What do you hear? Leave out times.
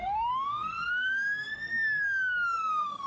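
Emergency siren on a Ford F550 rescue truck sounding a slow wail.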